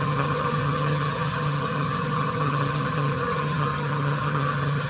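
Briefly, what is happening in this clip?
Pressure washer running steadily at a constant engine speed, with the hiss of the water spray over the drone of the engine.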